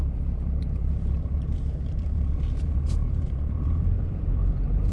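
Truck driving on a gravel dirt road, heard from inside the cab: a steady low rumble of engine and tyres.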